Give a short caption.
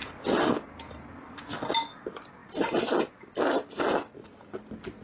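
Slurping sweet potato glass noodles out of a bowl of hot and sour soup.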